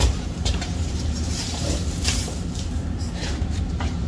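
A scatter of faint, light taps and rustles over a low steady room hum.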